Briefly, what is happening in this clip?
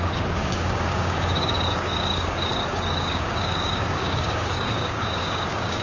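Steady heavy rain falling on trees and grass.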